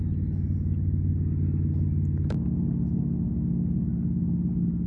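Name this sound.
car engine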